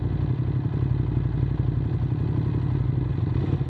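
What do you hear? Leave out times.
Ducati Monster's V-twin engine idling at a standstill.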